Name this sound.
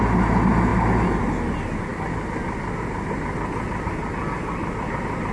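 backhoe engine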